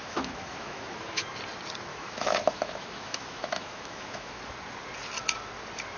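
Fresh broad beans being peeled by hand and dropped onto a wooden tray: scattered soft clicks and taps of skins splitting and beans landing. The loudest cluster comes about two and a half seconds in.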